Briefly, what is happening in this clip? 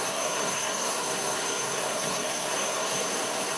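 Steady whooshing fan noise with a few faint steady hums on top, unchanging throughout, typical of a kitchen ventilation or range-hood fan running.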